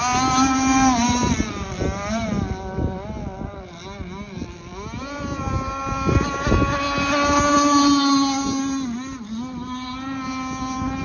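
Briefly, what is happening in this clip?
RC speedboat's motor running at high speed. Its pitch rises and falls with the throttle, and it swells louder and fades several times as the boat makes its runs.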